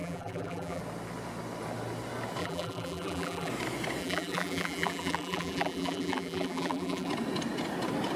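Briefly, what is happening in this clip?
Miniature railway train running on the track, growing louder as it comes toward the camera.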